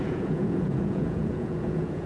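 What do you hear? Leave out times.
Steam locomotive running along the line, heard close up from a microphone mounted on the front of the locomotive.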